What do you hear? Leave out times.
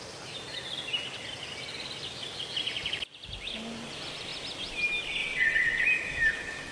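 Stream water rushing and splashing over rocks, a steady rush.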